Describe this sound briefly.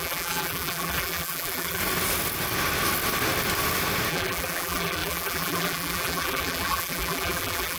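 Strips of wagyu beef sizzling on a slotted cast-iron grill plate over a flame: a dense, steady hiss with small crackles from the spitting fat.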